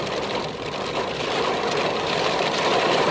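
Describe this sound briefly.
Heavy rain hitting the roof and windshield of a car, heard from inside the cabin, with the car's engine running underneath; the rain swells and eases a little.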